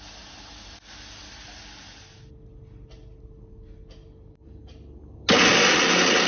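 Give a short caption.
Garlic and dried red chilies sizzling in hot oil in a steel kadai.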